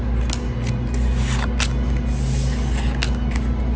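Pokémon trading cards being flicked through by hand, one past another: several crisp card snaps and slides over a steady low hum.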